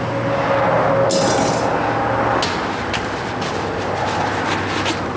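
Small loose metal parts and tools clinking as they are handled on a wooden pallet: one sharp, ringing clink about a second in, then a few lighter clicks and taps.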